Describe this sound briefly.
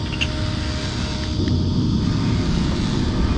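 Engine running steadily at idle, a continuous low rumble with a faint steady whine above it.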